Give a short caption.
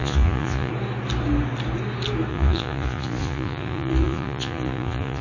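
Fingers squishing and mixing cooked rice with dal on a metal plate, with close-up chewing and wet mouth clicks. A few soft knocks come through.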